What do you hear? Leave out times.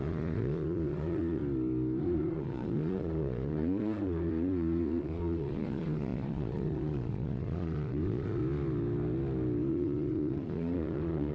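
Honda XR100R's air-cooled single-cylinder four-stroke engine revving hard and easing off again and again as the bike is ridden around a motocross track, the pitch climbing and dropping through the gears.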